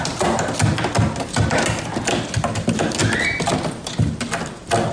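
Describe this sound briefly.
A cat batting and scrabbling at a cardboard box and its loose flaps: an uneven run of taps, scratches and thumps on cardboard, with a few short rising squeaks now and then.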